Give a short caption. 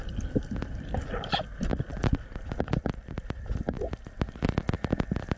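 Underwater sound picked up by a spearfisherman's camera: muffled water movement and bubbling.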